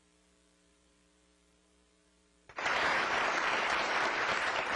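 A faint steady electrical hum, then, about three seconds in, a studio audience breaks into loud applause.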